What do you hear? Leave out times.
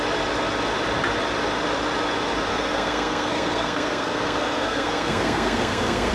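SIP Hydroptic No 6 jig borer running a face mill at 210 rpm through a light 0.1 mm skim cut across a welded metal plate.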